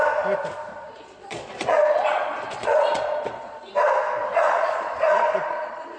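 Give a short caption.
A dog barking repeatedly while running an agility course.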